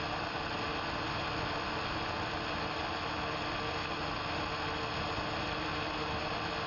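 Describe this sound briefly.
Quadcopter's electric motors and propellers running with a loud, steady buzz.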